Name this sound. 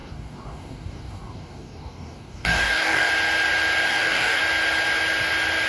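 heat gun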